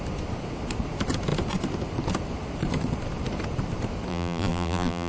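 Computer keyboard typing: irregular keystroke clicks, some in quick runs, over a steady hiss.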